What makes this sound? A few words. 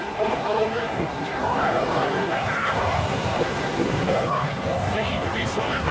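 car horn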